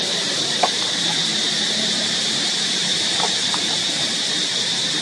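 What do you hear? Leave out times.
Steady high-pitched drone of insects.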